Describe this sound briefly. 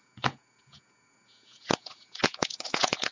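A trading-card pack wrapper being torn open and crinkled by hand.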